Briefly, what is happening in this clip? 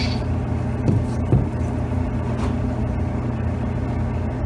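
Valve seat grinder's stone whirring briefly on the valve seat.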